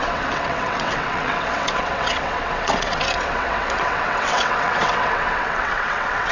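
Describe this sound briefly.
Snow shovels scraping and knocking in deep snow now and then.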